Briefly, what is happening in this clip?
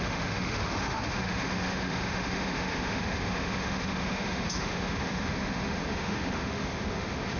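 Heavy-haulage truck's diesel engine running steadily at low revs as it slowly tows a multi-axle low-loader.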